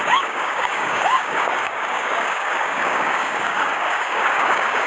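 Sea water washing and sloshing steadily against a rocky shoreline, with a couple of sharp clicks.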